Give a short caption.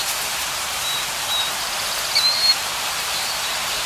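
Steady outdoor ambience, an even hiss, fading in after a sudden cut, with a few short, faint, high bird chirps scattered through it.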